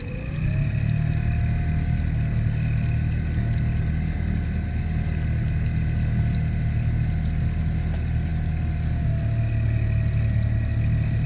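Brand-new Mercury 15 hp Pro Kicker four-stroke outboard running in gear at low throttle, being broken in, pushing the boat along; its note rises slightly about a second in, then holds steady.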